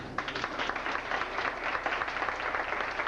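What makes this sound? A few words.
audience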